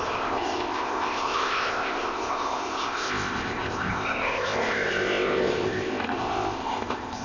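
Racing motorcycles at high revs passing by, the engine pitch climbing and then falling away as they go past. A second, deeper engine note joins about three seconds in, and there are a couple of sharp cracks near the end.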